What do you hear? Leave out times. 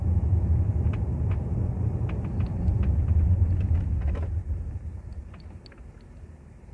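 Road and engine rumble heard inside a moving car's cabin.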